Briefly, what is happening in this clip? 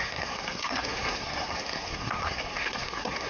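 Thick red chili fish-head curry boiling in a pot, the gravy bubbling with scattered irregular pops and plops over a steady high hiss, as it reduces and thickens.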